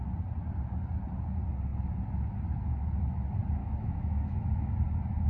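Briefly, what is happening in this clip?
Low, steady engine rumble with a deep hum, slowly growing louder.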